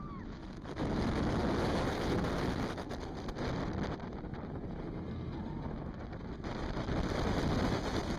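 Roller coaster in motion: rushing wind buffeting the microphone over the rumble of the train on its steel track, growing louder about a second in.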